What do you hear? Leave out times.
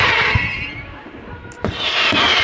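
Aerial fireworks: a string of sharp bangs from bursting shells.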